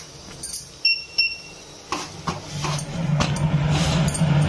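Paratha being pressed and turned by hand on a hot iron tawa: scattered light clicks and taps, with two short high pings about half a second in. In the second half a low steady hum with a soft hiss builds up.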